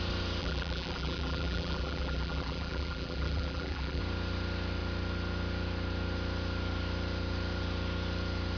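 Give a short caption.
Pressure washer running steadily, its engine droning without a break under the hiss of the high-pressure spray jet striking concrete paving.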